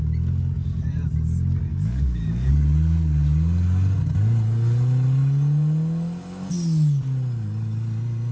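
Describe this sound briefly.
Turbocharged VW Voyage engine with a straight-through exhaust, heard from inside the cabin while accelerating hard through the gears.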